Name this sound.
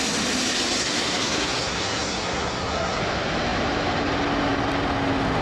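jet airliner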